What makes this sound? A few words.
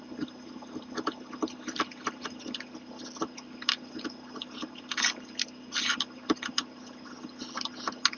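rasp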